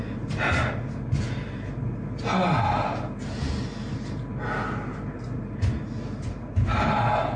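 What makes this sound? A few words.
breathing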